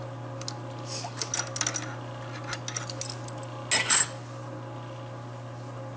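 A Beall wood-threading tap being unscrewed by hand from a tapped wooden faceplate blank on the lathe: scattered metallic clinks and rattles, with a louder clatter about three and a half seconds in. A steady low hum runs underneath.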